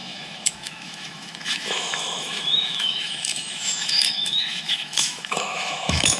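A few sharp clicks and snaps from hands and tools working through a bonsai root ball, the loudest about two-thirds of the way in and another just before the end. A bird sings thin, whistled phrases in the background from about one and a half seconds in.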